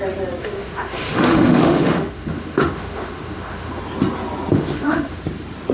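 A small dog playing with a tennis ball at a tennis ball can on carpet: a noisy rush about a second in, then two sharp knocks, about two and a half and four and a half seconds in.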